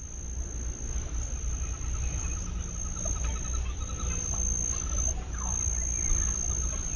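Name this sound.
insects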